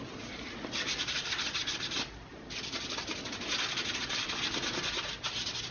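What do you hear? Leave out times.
Paper napkin wetted with rubbing alcohol rubbing over the copper contact plates of a laptop heatsink, wiping off old thermal compound residue. The scrubbing comes in spells with short pauses.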